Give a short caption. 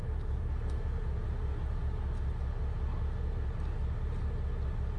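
Heavy truck engine idling steadily close by, a loud, even low drone with a fast regular pulse.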